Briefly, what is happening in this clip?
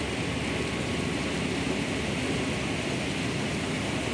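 Corn combine harvester running steadily, its row header feeding in standing dry corn stalks: a loud, continuous mechanical noise of engine and harvesting machinery.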